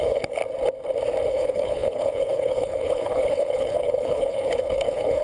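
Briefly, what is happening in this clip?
Steady rushing noise of a cyclocross bike being raced: wind on the camera's microphone and the tyres rolling.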